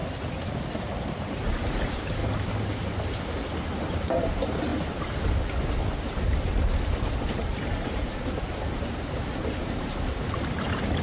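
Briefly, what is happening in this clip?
Light drizzle falling: a steady, even patter of rain.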